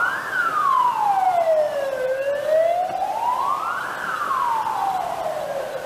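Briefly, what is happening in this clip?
An emergency vehicle's siren wailing.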